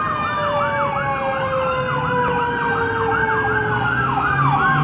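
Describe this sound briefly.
Fire engine and ambulance sirens on an emergency run, several sirens overlapping, some in a slow wail and others in a fast yelp.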